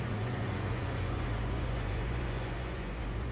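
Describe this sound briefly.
Green Climber LV500 remote-controlled tracked flail mower, an engine of about 50 horsepower, running steadily with its hammer flail cutting through gorse.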